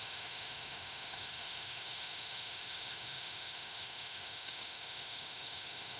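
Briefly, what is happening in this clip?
Raw rump steak searing in hot oil in a frying pan: a steady, loud sizzle.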